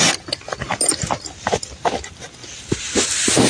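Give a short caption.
Young jagdterrier digging into a burrow, biting and pawing at the soil.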